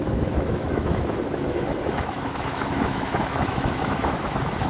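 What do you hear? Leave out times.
Boat motor running steadily as a small boat travels at speed.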